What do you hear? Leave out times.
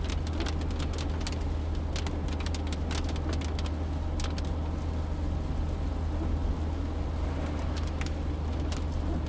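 A car driving at about 60 km/h in rain, heard from inside the cabin with the windows closed. A steady low drone of engine and road runs throughout.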